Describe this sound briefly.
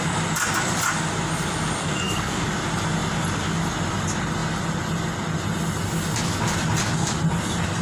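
Tyne and Wear Metro train running along the line, heard from inside the carriage: a steady rumble and hum of the train in motion, with a few sharp clicks scattered through it.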